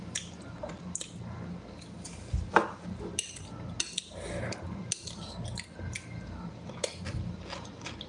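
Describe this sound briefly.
Metal fork clicking and scraping against a small ceramic bowl while someone chews raw tomato and cucumber.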